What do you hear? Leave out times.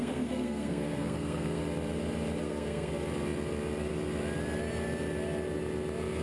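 Two sportbike engines held at high revs during a side-by-side burnout, rear tyres spinning and smoking. The engine pitch stays high and wavers.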